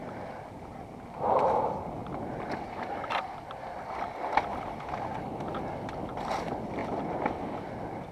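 Mountain bike descending a dirt trail at speed: a steady rush of wind on the helmet camera's microphone and tyres on dirt, with scattered knocks and rattles from the bike over bumps, and a louder surge of noise about one and a half seconds in.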